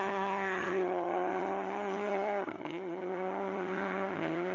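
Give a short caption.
Hillclimb race cars driven flat out one after another. Their engines rev high and the pitch climbs and drops again and again through gear changes, with tyre squeal in the corners.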